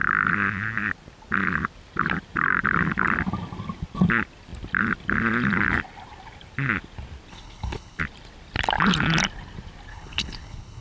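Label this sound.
water splashing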